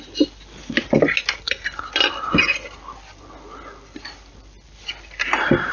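Scattered light knocks and clinks of small fibreboard satellite speaker cabinets and their parts being handled and set down on a wooden workbench.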